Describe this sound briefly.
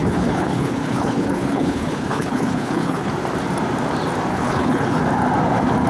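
Outdoor street background.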